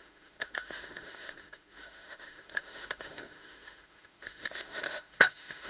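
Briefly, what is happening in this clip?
Scattered clicks, rustles and brushing noises from hunters moving and handling gear in the dark.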